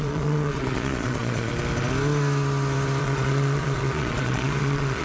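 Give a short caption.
Polaris Khaos 850 snowmobile's two-stroke twin engine running at a steady cruise, with the revs rising and falling several times as the throttle is worked.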